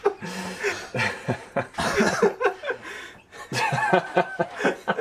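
Men laughing and chuckling, in short bursts that come again and again.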